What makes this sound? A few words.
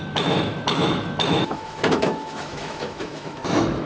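hammer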